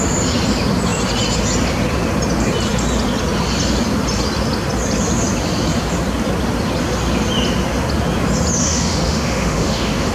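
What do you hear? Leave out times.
Small birds chirping and calling over a steady outdoor background hum.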